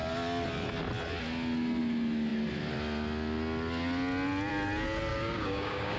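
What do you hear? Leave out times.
Yamaha R1 superbike's crossplane inline-four engine at racing speed, its pitch climbing repeatedly as it pulls through the gears and dropping back on upshifts and under braking for corners, over loud wind rush.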